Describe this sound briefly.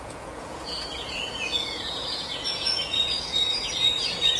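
European goldfinches twittering: a rapid run of short high chirps and quick glides.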